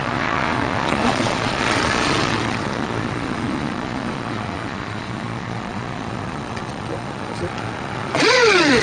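Steady background noise of the open shoreline, then near the end a person's short vocal exclamation that falls in pitch.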